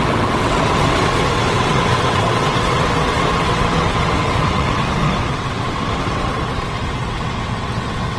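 Massey Ferguson 3000 Series tractor diesel engine running steadily, with a steady high whine over the engine note. It eases a little about five and a half seconds in.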